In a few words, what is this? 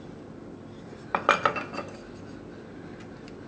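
carving knife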